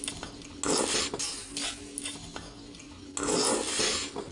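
Close-up eating sounds of a soft steamed dumpling being bitten into: two short wet bites about two and a half seconds apart, with light clicks of chopsticks.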